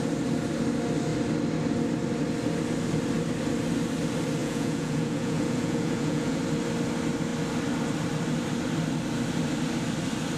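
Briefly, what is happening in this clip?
Scania P94G 310 street-sweeper truck at work, its engine and sweeping gear running together in a loud, steady drone with a low hum underneath.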